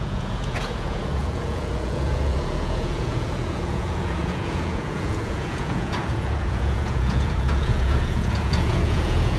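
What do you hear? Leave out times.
Steady low engine rumble throughout, with a few faint clicks.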